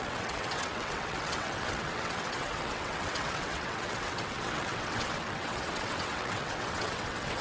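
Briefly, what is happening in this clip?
Electric model trains running on the layout's track.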